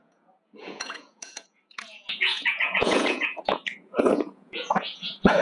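Someone eating noodles from a bowl: noisy slurping bursts with a few sharp clinks of a spoon against the bowl.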